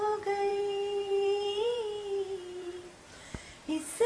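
A woman's unaccompanied voice holding one long sung note that swells once, then slowly falls in pitch and fades out about three seconds in. A faint click follows, and a new note begins right at the end.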